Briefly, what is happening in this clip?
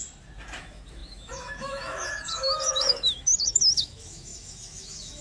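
Cikrak daun (pare-pare) songbird singing.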